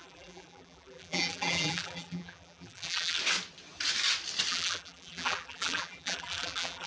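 Ceramic wash basin being handled, knocking and clinking against hard surfaces: a dull bump about one and a half seconds in, then a run of sharp knocks over the next few seconds.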